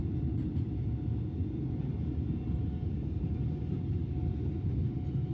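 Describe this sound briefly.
Alsthom diesel-electric locomotive passing close by.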